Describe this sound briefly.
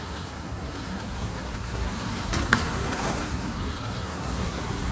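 Canyon Strive 29er mountain bike descending a rough rocky trail, heard from a GoPro: steady tyre noise over rock and gravel mixed with wind on the microphone.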